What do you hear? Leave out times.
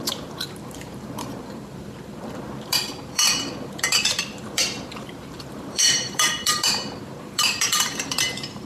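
Metal spoon clinking and scraping against a ceramic bowl in irregular clusters of sharp clicks, some with a brief ringing tone, with chewing between them.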